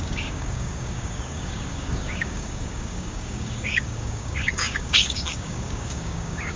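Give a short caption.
European starlings giving scattered short, high chirping calls.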